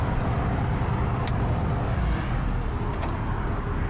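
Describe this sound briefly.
Heavy truck engine idling steadily on the highway shoulder.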